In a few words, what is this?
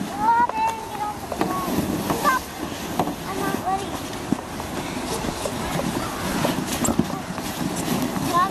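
children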